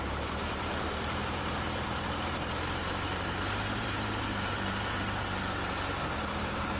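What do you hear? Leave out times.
Telehandler forklift's engine running steadily as the machine climbs slowly up a trailer's loading ramp.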